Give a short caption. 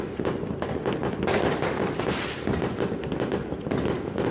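Many fireworks going off at once.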